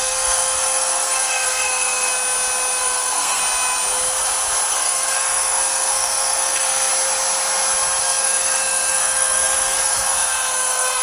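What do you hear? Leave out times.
A random-orbital sander running briefly on wood.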